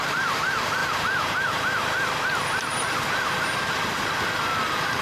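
Emergency vehicle siren in a fast yelp, rising and falling about four times a second, then changing to one long falling tone about three and a half seconds in, over a steady low engine rumble.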